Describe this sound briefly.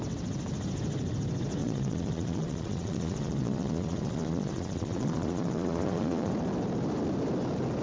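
Helicopter rotor and engine noise heard from aboard: a loud, steady drone with a fast pulsing beat.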